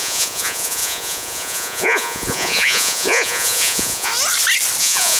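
Dog barking during play: loud, short barks about two seconds in and again a second later, with quieter higher yips near the end.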